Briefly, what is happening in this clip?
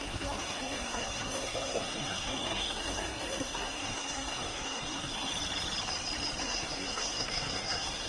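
Night insects trilling over a constant hiss.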